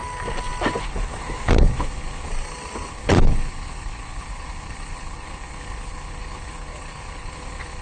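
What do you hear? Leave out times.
Dashcam audio inside a stationary car.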